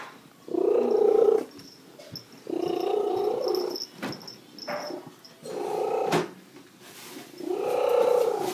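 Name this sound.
cat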